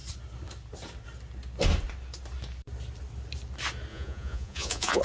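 A single sharp, heavy thump about two seconds in, followed by faint clicks and handling rustle.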